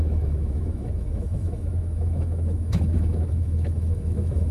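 Air-cooled VW Beetle flat-four running through a 4-into-2-into-1 aftermarket exhaust, heard from inside the cabin while driving: a steady low drone at an even engine speed.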